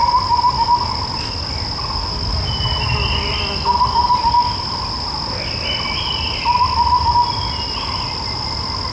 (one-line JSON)
{"title": "Hualong Ln., Yuchi Township - Bird and Frog sounds", "date": "2016-05-04 07:14:00", "description": "Bird sounds, Frog sounds\nZoom H2n MS+XY", "latitude": "23.93", "longitude": "120.89", "altitude": "725", "timezone": "Asia/Taipei"}